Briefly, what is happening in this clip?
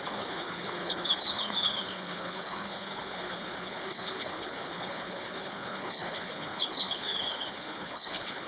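Male red-flanked bluetail calling.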